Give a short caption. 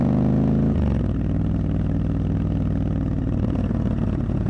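Triumph Scrambler 1200 XC's 1200 cc parallel-twin engine under way in traffic, heard from the rider's seat.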